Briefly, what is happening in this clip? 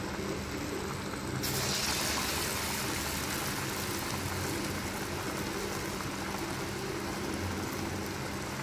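Hot oil sizzling steadily as grated-cassava balls deep-fry in a wok.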